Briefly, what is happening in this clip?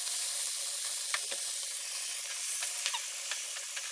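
Whole fish frying in hot oil in a nonstick pan.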